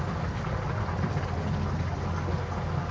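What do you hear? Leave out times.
Steady low rumble with a hiss over it, unchanging.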